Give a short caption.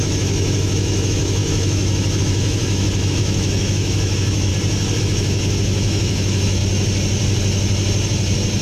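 A passenger ship's engine drones steadily underway.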